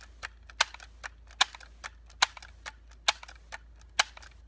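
Multi-pump pneumatic air rifle being pumped up: six strokes of the pump lever, each ending in a loud sharp clack, with a softer click between strokes, at an even pace of a little more than one a second.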